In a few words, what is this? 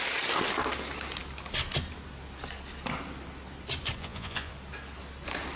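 plastic bag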